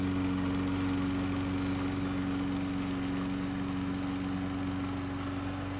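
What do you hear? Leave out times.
Self-propelled walk-behind lawn mower's small engine running at a steady speed while it pushes snow with a homemade plow blade, growing slowly fainter as it moves away.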